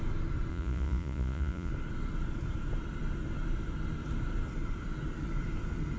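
Steady rumble of a pickup truck driving slowly over a stubble field, heard from inside the cab, with a faint steady whine above it.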